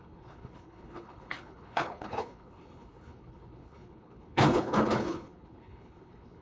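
Plastic packaging tray of a hair trimmer being handled: scattered light clicks and knocks, then a louder rattle and clatter of plastic lasting about a second, about four and a half seconds in.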